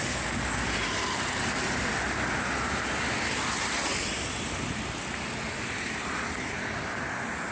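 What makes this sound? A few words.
road traffic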